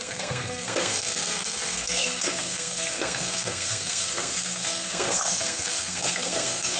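Sliced onions and chillies sizzling in oil in an iron kadai while a perforated steel ladle stirs them, scraping and clinking against the pan several times. The stirring gets louder from about a second in.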